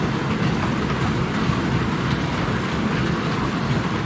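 Steady rain heard from inside a workshop.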